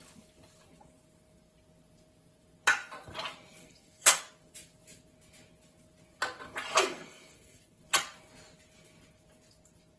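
Turkey legs being basted in a roasting pan inside an oven: four or so short clinks and scrapes of a utensil against the pan, spread through the middle, over a faint steady hum.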